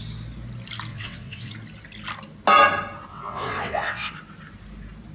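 Thin neer dosa batter of rice flour and water dripping and trickling back into the bowl as it is stirred and lifted to show its loose consistency, with small scattered ticks. About two and a half seconds in, a utensil strikes the bowl once with a sharp ringing clink, the loudest sound.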